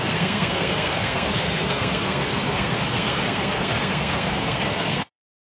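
Steady rush of water from a small stream cascading down over rocks, which cuts off suddenly about five seconds in.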